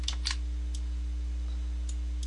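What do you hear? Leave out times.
Irregular light clicks of a computer mouse, a dozen or so.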